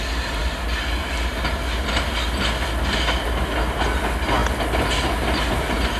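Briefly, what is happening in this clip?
CSX diesel-hauled freight train of tank cars approaching: the locomotives' engines rumble steadily and grow slowly louder.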